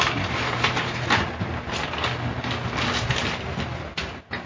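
Crinkling and rustling of a sheet of paper being crumpled and folded by hand, in short irregular bursts about every half second, over a faint low hum.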